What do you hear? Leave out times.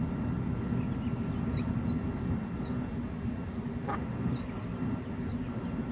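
Mallard ducklings peeping.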